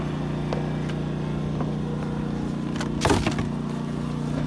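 Steady hum of an engine running in the background, with a short loud burst of noise about three seconds in.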